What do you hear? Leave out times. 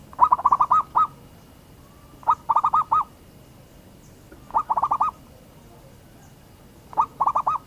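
Zebra dove (perkutut) singing.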